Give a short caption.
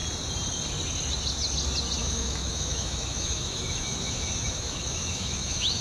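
A steady high insect chorus drones in two even bands throughout.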